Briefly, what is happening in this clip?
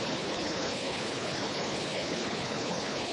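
Water pouring over a small dam spillway and crashing onto rocks below, a steady rushing.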